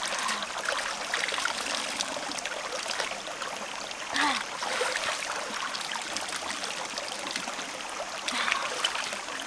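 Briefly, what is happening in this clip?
Shallow rocky stream running.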